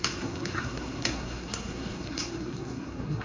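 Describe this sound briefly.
Metal chopsticks mixing noodles through thick black bean sauce in a ceramic bowl: scattered soft, wet clicks and squishes.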